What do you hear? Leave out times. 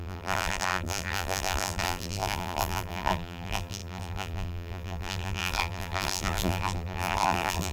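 Cellophane shrink-wrap being torn and peeled off a small cardboard box, crinkling and crackling in irregular bursts.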